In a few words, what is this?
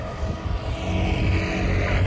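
engine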